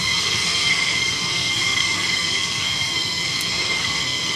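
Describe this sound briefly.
F-16 fighter jet's single engine running at idle on the ground: a steady high whine made of several even tones over a low rumble.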